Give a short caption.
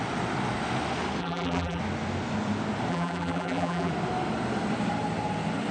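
A column of fire engines and other fire service vehicles driving past one after another: diesel engines and tyre noise rising and falling as each vehicle goes by.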